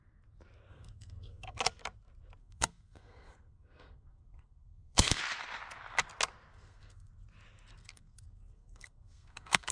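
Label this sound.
rifle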